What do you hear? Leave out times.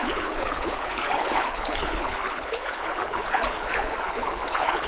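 Small mountain creek running fast and full with spring runoff, water rushing and gurgling over rocks in a steady, wavering rush.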